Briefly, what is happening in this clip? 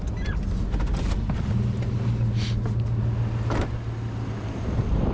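Pickup truck engine running with a steady low hum, with wind noise on the microphone.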